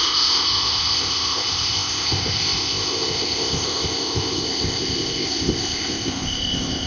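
CAF Urbos 3 light rail tram arriving and running past close by: a steady low hum and rumble of the tram on its rails, growing louder as it nears, with a brief high tone near the end.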